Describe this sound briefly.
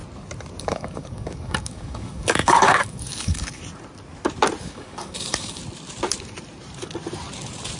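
Scattered knocks, clicks and clinks of cooking gear and containers being handled.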